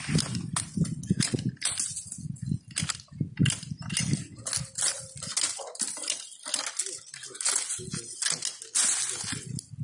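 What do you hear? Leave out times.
Hand pruning shears cutting custard apple twigs.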